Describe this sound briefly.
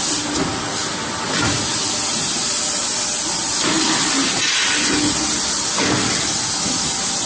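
Nursery pot (seedling tray) making machine running.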